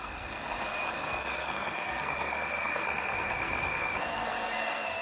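Electric hand mixer running at a raised speed, its beaters whipping air into cream cheese frosting in a bowl: a steady motor whine over the churning of the beaters, which steps up slightly in pitch about four seconds in.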